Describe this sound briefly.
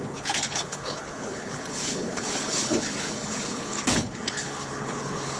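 Classic Ford Mustang's driver door.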